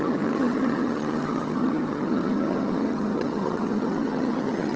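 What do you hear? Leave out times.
A pack of V8 stock car engines racing, a loud continuous blend of engines whose pitch rises and falls as the cars accelerate and lift around the oval.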